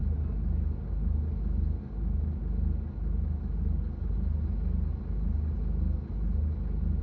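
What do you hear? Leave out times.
Scania K250UB city bus's rear-mounted diesel engine running with a steady low rumble, heard from inside the passenger cabin.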